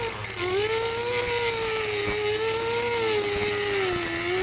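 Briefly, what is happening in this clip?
A power cutting tool slicing through the rusty sheet-steel sill panel, its whine rising and sagging as it bites into the metal.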